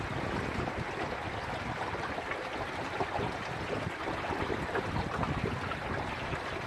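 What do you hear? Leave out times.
Water rushing and rippling along the hull of a small wooden sailboat moving under sail, mixed with wind, a steady wash with no break.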